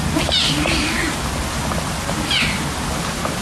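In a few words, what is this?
kitten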